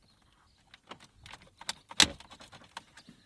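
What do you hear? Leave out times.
Plastic centre dash trim panel of a Ram 2500 being pulled hard by hand to free it: rattling and creaking trim with a series of sharp clicks and snaps as its clips let go.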